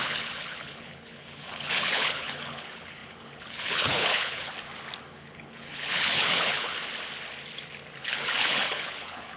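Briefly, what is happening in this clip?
Small freshwater waves on Lake Michigan lapping and washing onto the shore at the water's edge.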